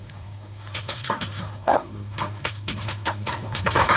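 A scattered run of sharp taps and clicks inside a bird cage, with one louder knock about two seconds in and a burst of rustling near the end.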